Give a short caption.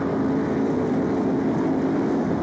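A pack of BriSCA F1 stock cars racing together, their V8 engines making a loud, continuous din. The pitch rises and falls as the cars accelerate out of the bends and lift off into them.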